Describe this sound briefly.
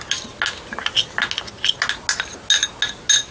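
Metal spoon clinking and scraping against a small glass bowl and a ceramic mixing bowl while scooping cornflour out.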